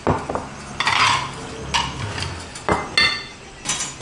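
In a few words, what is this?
dishes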